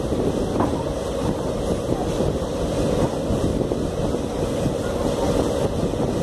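Passenger train coach running steadily on the rails, heard from an open window or door, with wind buffeting the microphone.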